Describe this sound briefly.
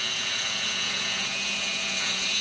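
Corded electric angle grinder grinding a steel wheel stud on a car's front hub.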